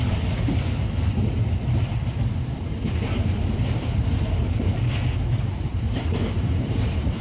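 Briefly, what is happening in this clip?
A long rake of DB Cargo UK MMA open box wagons rolling past at close range: a steady rumble with the wheels clacking over the rail joints again and again.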